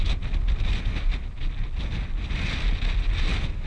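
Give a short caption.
Wind buffeting the camera's microphone in uneven gusts: a heavy low rumble with a rushing hiss over it.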